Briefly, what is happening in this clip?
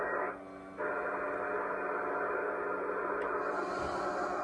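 Loudspeaker output of a 1920s Atwater Kent TRF radio receiver as its tuning dial is turned: muffled, crackly broadcast sound and static that cut in and out many times.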